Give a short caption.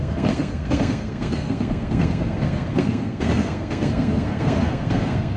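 Autorack freight cars of a CSX train rolling steadily past, a constant low rumble with irregular clicks and knocks from the steel wheels running over rail joints.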